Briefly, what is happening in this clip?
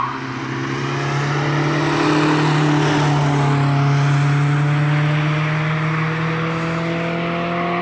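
Cars driven hard on a race track.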